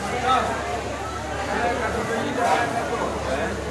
Spartis, Kalamata, Grèce - Sound travelling inside the market